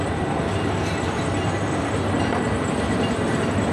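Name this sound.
train horn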